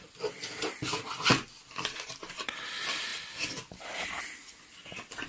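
Tissue paper crinkling and rustling as hands rummage in a cardboard box, with a few light knocks, the sharpest about a second in.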